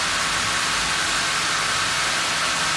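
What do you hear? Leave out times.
Sawmill carriage band saw running and ripping a slab off a monkeypod (rain tree) log, a loud, steady machine noise.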